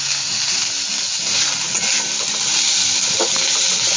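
Chopped vegetables stir-frying in a metal kadai, sizzling steadily, with a metal spatula scraping and clinking against the pan as it turns them. The sizzle grows a little louder about one and a half seconds in.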